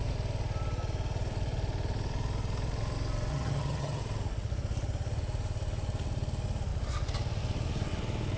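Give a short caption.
Motorcycle riding at speed with heavy wind rumble on the microphone.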